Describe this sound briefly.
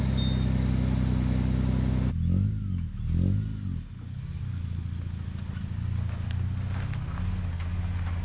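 Toyota 80 Series LandCruiser engine running as the vehicle drives.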